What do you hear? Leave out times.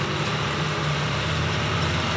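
Truck engine running steadily under way, heard from inside the cab along with road and wind noise.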